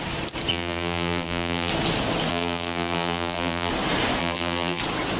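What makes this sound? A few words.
birds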